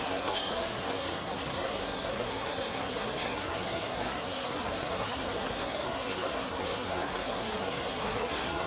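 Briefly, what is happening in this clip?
Electroputere 060-DA (LDE2100) diesel-electric locomotive, with its Sulzer 12LDA28 engine, running steadily as it rolls slowly up along the platform.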